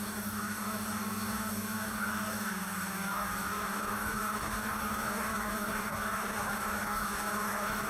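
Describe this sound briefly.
DJI F450 quadcopter's brushless motors and propellers running in a steady hover, close to a camera mounted on the frame.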